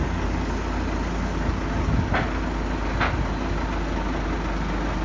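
Crane truck's diesel engine running steadily with a low rumble while it holds a marine engine on its hook, with two short knocks a little under a second apart around the middle.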